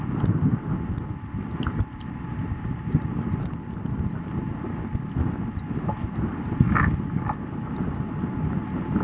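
Steady drone of the following launch's outboard motor, mixed with wind and water noise, with faint scattered ticks over it.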